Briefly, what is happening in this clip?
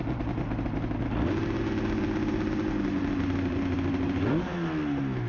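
Motorcycle engine idling close by, with short throttle blips.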